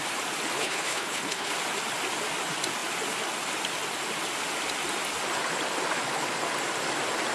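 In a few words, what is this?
stream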